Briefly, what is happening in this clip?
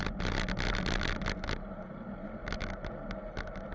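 Bicycle-mounted camera picking up riding noise: a steady rumble and hum from the road and wind, broken by frequent knocks and rattles from the mount over the road surface.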